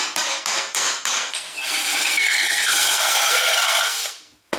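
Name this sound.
hammer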